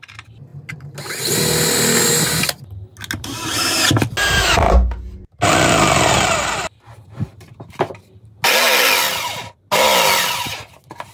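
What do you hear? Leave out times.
Short bursts of an electric power tool.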